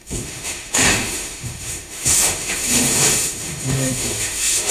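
A large cardboard carton's flap is pulled open with one sharp slap about a second in. Scraping and rustling of cardboard and the paper kites packed inside follow.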